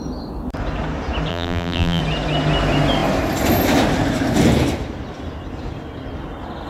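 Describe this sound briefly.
Outdoor street ambience with small birds chirping and twittering on and off over a low steady background hum.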